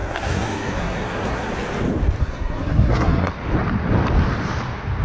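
Wind rushing over a helmet-mounted camera's microphone as the wearer skates fast, with ice skate blades scraping and carving the ice and a few dull knocks in the middle.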